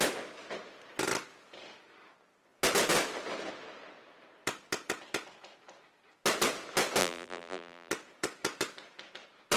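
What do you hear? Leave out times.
A 138-shot consumer fireworks cake of 25 mm and 30 mm tubes firing in rapid volleys.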